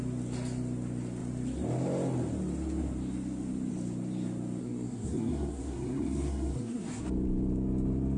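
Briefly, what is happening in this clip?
Straight-piped exhaust of a small hatchback running with a couple of short revs. After a cut, heard from inside the cabin, the engine climbs in pitch as the car accelerates.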